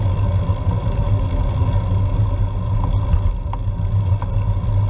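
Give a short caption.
Wind buffeting the microphone of a GoPro on a moving road bike: a loud, steady low rumble with a faint constant drone over it.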